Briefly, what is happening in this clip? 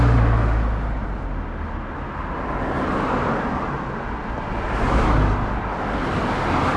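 Road traffic.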